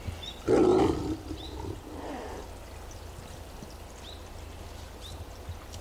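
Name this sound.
tiger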